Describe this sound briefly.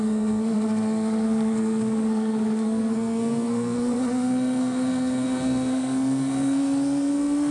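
Suzuki GSX-R600 inline-four sportbike engine heard from on board at speed, with wind rushing over the microphone.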